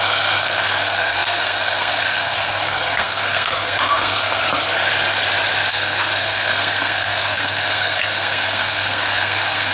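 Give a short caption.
Goat meat and grated onion sizzling steadily in hot oil in a pressure cooker, with scattered sharp clicks of a metal ladle against the pot as it is stirred.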